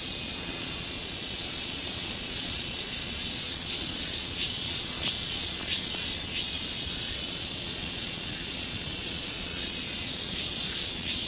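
A steady high-pitched insect chorus, crickets and similar insects, made of many short chirps repeating.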